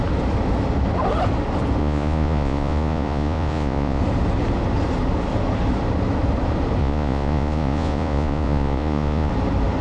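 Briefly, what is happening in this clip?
Steady street traffic noise, mostly a low rumble of passing cars, with a few small clicks and rustles from a backpack being handled close by.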